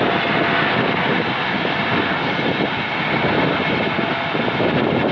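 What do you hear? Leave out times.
Passenger train coaches rolling past at speed, a steady rumble from the wheels on the rails.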